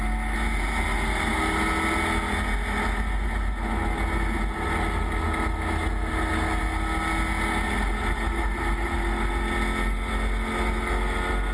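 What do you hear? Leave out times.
Race car engine heard from inside the stripped, caged cabin at full racing pace, its pitch climbing and falling again and again through the gears.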